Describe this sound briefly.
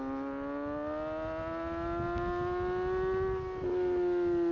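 Kawasaki ZX-6R's inline-four engine running under way.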